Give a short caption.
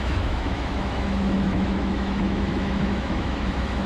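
Concrete pump truck running while concrete is pumped through its boom and end hose: a steady engine and machinery noise with a low hum that comes and goes.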